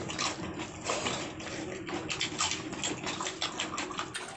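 Eating sounds from people eating fish with rice and gravy: many quick, irregular soft clicks and smacks.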